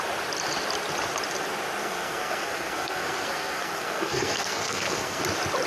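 Steady rush of flowing river water, with a few light clicks and knocks from handling the fly rod and line about four to five seconds in.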